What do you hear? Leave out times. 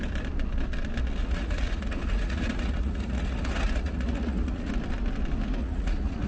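Steady low hum and rumble of a large warehouse store's ambience, with a few brief clicks and clatters.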